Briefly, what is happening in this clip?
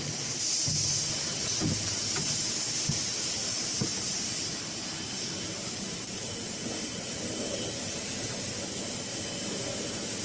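XY-503IZ automatic labelling and film-bag packing machine for kitchen towel rolls running, with a steady high-pitched hiss.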